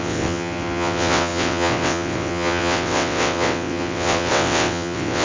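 Bakery kitchen noise: a steady machine hum under frequent knocks and clatter as wooden bagel boards are handled at a steel deck oven.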